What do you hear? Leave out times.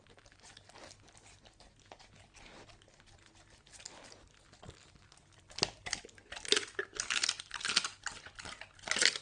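German Shepherd chewing and crunching a raw meal of meat and bone, heard close up.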